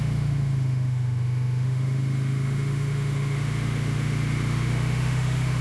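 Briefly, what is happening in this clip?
Polaris Sportsman 570 ATV's single-cylinder engine running steadily at moderate revs, about 3500 rpm, as the quad crawls through floodwater and mud.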